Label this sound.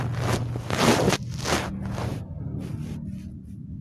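handling rustle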